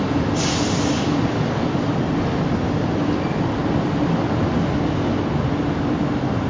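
Steady low background rumble with a faint hum running through it, and a short hiss about half a second in.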